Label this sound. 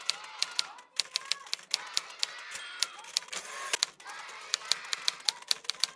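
typewriter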